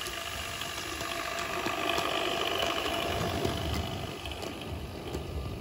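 Roco H0 model diesel locomotive (class 215) running on sectional track with its two freight wagons: a steady electric-motor whir with a low rumble, louder as the train passes close by about two to four seconds in, and faint ticks from the wheels on the track.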